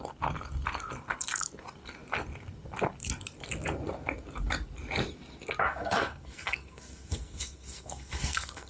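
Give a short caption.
Close-miked chewing of beef khinkali dumplings with sauce: wet, irregular smacks, squelches and mouth clicks.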